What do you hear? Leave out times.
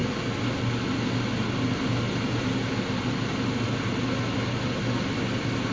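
Steady low mechanical hum in a kitchen.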